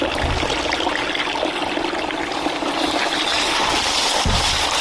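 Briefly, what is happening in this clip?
Steady rush of a small stream trickling over the wet mountainside.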